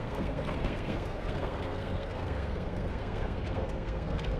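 Canal boat's motor running steadily under way, a low even drone, with water washing along the hull.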